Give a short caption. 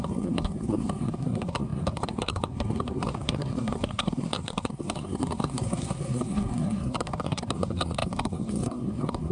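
Handlebar-mounted Insta360 X3 camera rattling and knocking on its loose mount as the mountain bike rolls over rough grass and dirt: a dense, continuous clatter over a heavy rumble of tyre and trail noise. The mount was not solid, which is why the camera itself is so noisy.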